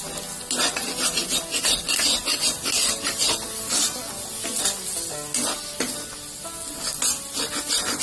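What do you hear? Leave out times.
Metal spatula scraping and knocking against a steel kadai in quick, irregular strokes while stirring and mashing a soft vegetable-and-cheese stuffing, over a low sizzle from the mixture cooking in the hot pan.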